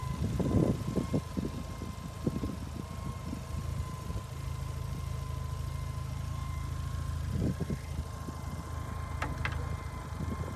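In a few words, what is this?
car engine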